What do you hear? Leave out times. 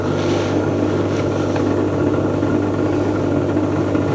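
Hotpoint Aquarius+ FDW70 dishwasher starting its cycle: a few clicks.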